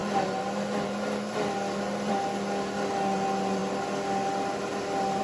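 WantJoin commercial blender running steadily under its soundproof shield on its smoothie program, blending chickpea hummus: an even motor hum with the whir of the blades.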